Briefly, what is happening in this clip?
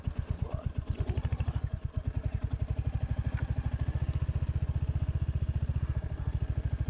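Royal Enfield Hunter 350's single-cylinder engine running steadily as the bike is ridden along a sandy trail, its exhaust pulses regular throughout.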